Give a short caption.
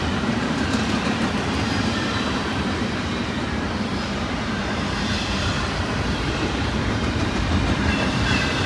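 Freight train's mostly empty intermodal double-stack well cars rolling past.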